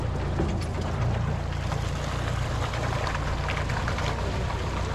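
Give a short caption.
Boat's outboard motor running steadily under way, with wind noise on the microphone and a few light knocks.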